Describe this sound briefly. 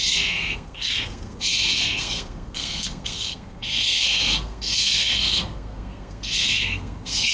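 European starling fledglings begging.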